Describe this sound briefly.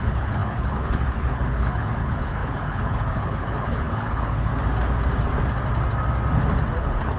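A Scania K320IB bus under way, heard from inside at the front: its rear-mounted diesel engine runs with a steady low drone that swells slightly a couple of times, under a haze of tyre and road noise on a wet road.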